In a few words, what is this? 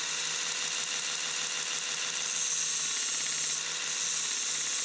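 belt sander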